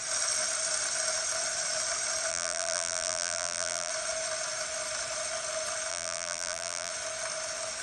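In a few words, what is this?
fidget spinner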